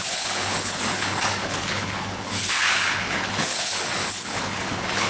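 A large plastic bag of dried chickpeas crinkling and rustling in several short bursts, about four, as it is handled and scooped from with a steel bowl, over a steady low hum.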